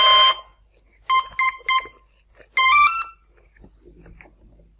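Brushless motor speed controller (ESC) powering up as the LiPo battery is plugged in, beeping through the motor: one long beep, then three short beeps, then a rising three-note tune as it arms. Three beeps are the usual cell count for a 3S battery.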